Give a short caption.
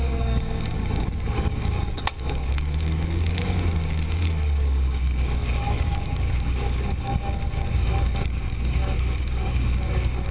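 Arctic Cat Prowler 1000 UTV's 951 cc single-cylinder engine running under way over a dirt trail, heard from inside the open cab.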